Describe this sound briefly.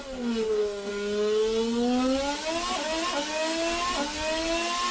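Mercedes-Benz 2014 Formula 1 1.6-litre turbocharged V6 engine at racing speed.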